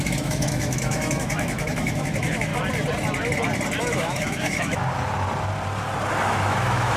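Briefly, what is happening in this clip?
Classic American muscle cars' engines rumbling loudly as they pull out one after another.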